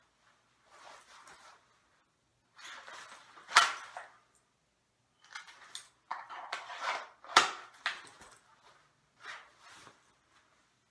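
Nylon jacket rustling as it is swept aside, with sharp clicks of a Glock 17 pistol drawn from and pushed back into a Kydex outside-the-waistband holster. The two loudest clicks come about three and seven seconds in.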